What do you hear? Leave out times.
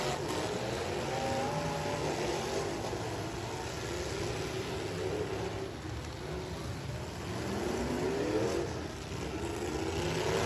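Several V8 demolition derby cars' engines revving hard over and over, their pitch sweeping up and down as they ram and push one another.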